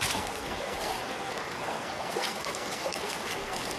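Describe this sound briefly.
Shallow stream water running.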